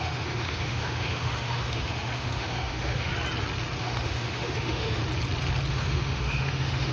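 Corned beef with diced potatoes and onions sizzling and simmering in a nonstick frying pan: a steady, faintly crackling hiss that cuts off suddenly near the end.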